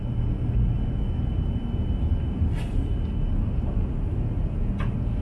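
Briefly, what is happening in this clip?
Steady low running rumble of an H5 series shinkansen heard inside the passenger cabin as the train moves through a station.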